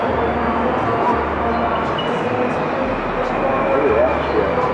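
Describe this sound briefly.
Several people talking and exclaiming in the background.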